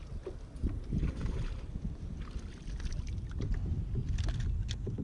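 Wind rumbling on the action camera's microphone, with scattered splashes and knocks as a hooked bass is fought and swung out of the water into a kayak.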